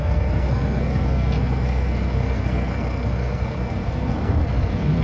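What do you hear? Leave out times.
Kubota loader tractor's diesel engine idling steadily, a low even rumble.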